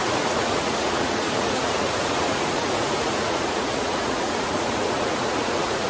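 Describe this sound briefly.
A steady rushing noise with no pitch, rhythm or separate events, even throughout.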